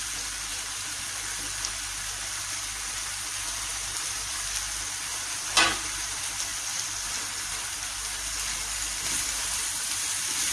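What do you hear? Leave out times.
Noodles and vegetables frying in a wok, a steady high sizzling hiss as cabbage and mustard greens are stirred in with a spatula.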